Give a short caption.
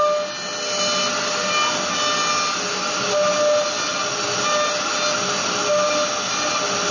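CNC router spindle running while its carving bit cuts a relief pattern into a wooden board: a steady high whine that fades in and out over the rasp of the bit chewing through the wood.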